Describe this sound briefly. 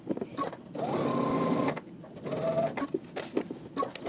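Domestic electric sewing machine edge-stitching a patch pocket onto lightweight woven fabric. It runs in about seven or eight short bursts with brief stops between them, a steady motor whine under the needle's stitching.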